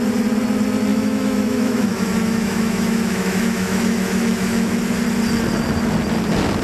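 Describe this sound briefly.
DJI Flamewheel 450 quadcopter's brushless motors and propellers humming steadily in flight, heard from a camera mounted on the frame, over a constant rush of noise.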